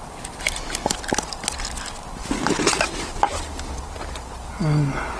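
Light clicks and taps of camp mugs and a plastic stirrer being handled on a camp table, with one sharper click about three and a half seconds in.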